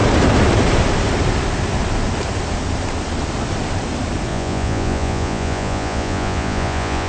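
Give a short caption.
Sea waves breaking on the beach.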